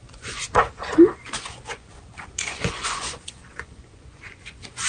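Large glossy photobook pages being turned by hand: several soft paper swishes and light clicks as a page is lifted and laid over, about a second in, again around three seconds and near the end. A brief low-pitched blip a little after one second is the loudest sound.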